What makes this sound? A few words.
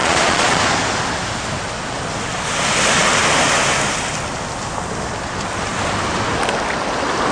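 ocean surf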